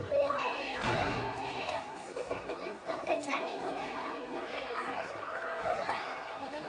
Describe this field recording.
Cour de récréation de l'école d'Irai, Zoom H6, micros Neumann